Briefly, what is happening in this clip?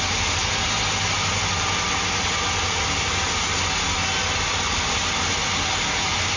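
Large sawmill log band saw running and ripping lengthwise through a big mahogany log: a steady hiss of the blade cutting the wood over the low hum of the drive.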